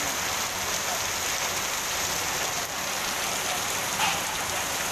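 Torrential rain falling steadily, an even hiss of drops pattering on the wet street and surfaces.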